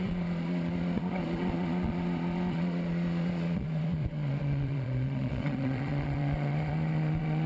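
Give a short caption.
Legend car's Yamaha motorcycle engine run hard around a circuit, heard from inside the cockpit. The engine note climbs and falls again and again with the throttle, and cuts sharply a few times before picking up again.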